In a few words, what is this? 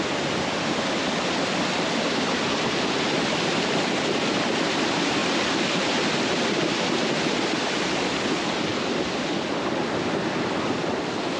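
waterfall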